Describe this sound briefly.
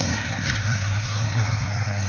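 Corded electric hair clipper buzzing steadily as it is run over a man's head, cutting his hair down close to the scalp.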